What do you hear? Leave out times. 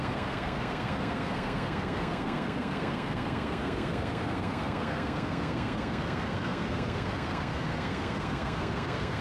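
Thermal spring water pouring over travertine terraces, a steady even rush of falling and flowing water.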